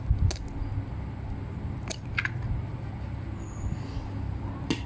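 A few faint clicks and taps from a cracked eggshell being pulled open by hand over a glass bowl of flour. The clicks come in pairs: one about half a second in, two a little after two seconds, and two near the end.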